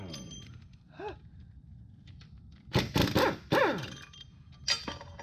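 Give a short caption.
Loose metal engine parts clanking and clinking as they are dropped and handled.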